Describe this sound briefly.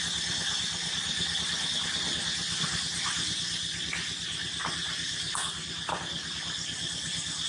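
Steady, shrill chorus of insects running throughout.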